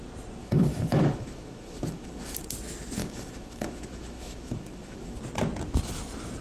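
Light handling noise: two soft knocks about half a second in, then scattered small taps and rustles.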